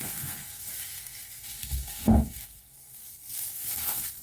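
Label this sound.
spray can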